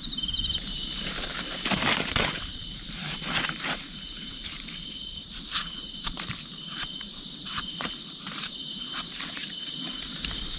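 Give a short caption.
Night insects trilling steadily in a high, fast-pulsing chirr.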